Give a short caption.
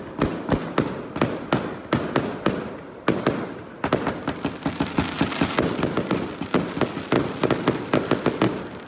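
Aerial fireworks going off in a continuous barrage of rapid bangs and crackling bursts.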